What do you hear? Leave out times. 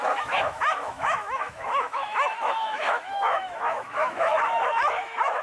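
A pack of hunting dogs yelping and barking at once as they run, many high, overlapping yips in a continuous chorus with no break.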